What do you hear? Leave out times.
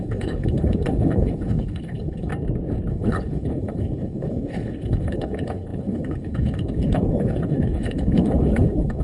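Wind rumbling on the microphone, swelling and easing, with many small clicks and knocks from handling the fishing rod and reel.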